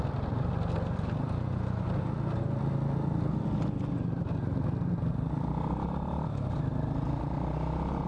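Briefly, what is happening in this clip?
2005 Honda Supra Fit's small single-cylinder four-stroke engine running steadily while the motorcycle is ridden along.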